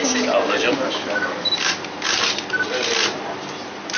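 Camera shutters clicking several times with a few short beeps, as photos are taken of a posed group, over low murmured talk.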